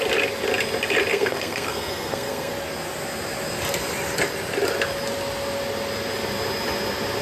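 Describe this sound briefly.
Bosch bagless canister vacuum cleaner running steadily.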